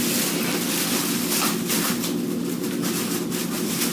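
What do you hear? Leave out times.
Thin plastic carrier bags rustling and crinkling in irregular bursts as a dog noses and digs through them, over a steady low hum.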